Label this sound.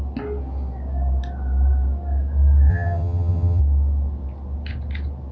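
mouse clicks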